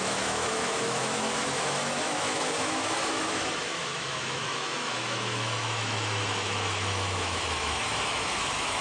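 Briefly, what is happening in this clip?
Single-turbo V8 Holden VE SS ute running a pull on a chassis dyno.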